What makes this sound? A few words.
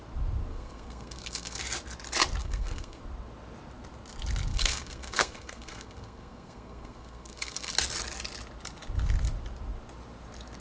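card pack wrapper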